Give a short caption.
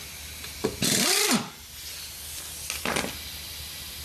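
Pneumatic impact wrench undoing the wheel bolts.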